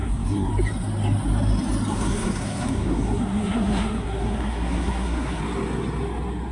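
Heavy tipper truck's diesel engine running as it drives past, a deep steady drone.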